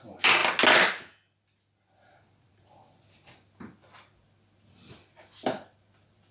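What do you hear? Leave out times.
Pruning shears snipping red dogwood stems.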